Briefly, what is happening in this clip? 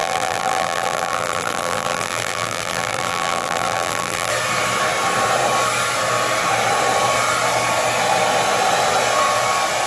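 Handheld hair dryer blowing steadily, a continuous rush of air with a thin, steady whine running through it.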